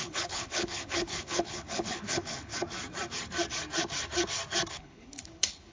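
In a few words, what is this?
hand saw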